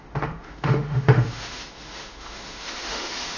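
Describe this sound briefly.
Clear plastic wrapping crinkling and rustling as it is handled and pulled off a 3D printer.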